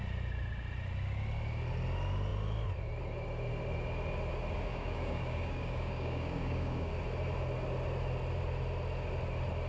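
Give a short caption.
Motor vehicle driving, heard from on board: a steady low rumble under a high whine.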